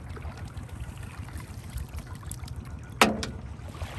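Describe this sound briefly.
Shallow muddy water splashing and trickling as a plastic basket is moved through it, over a steady low rumble.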